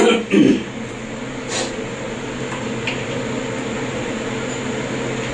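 A short burst of voice at the start, then a steady low hum with a faint hiss from the kitchen: a gas burner is lit under a frying pan of heating olive oil.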